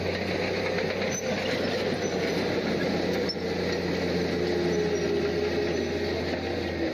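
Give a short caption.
Heavy diesel earthmoving machinery running: a steady engine drone whose pitch rises and falls several times, as under changing load.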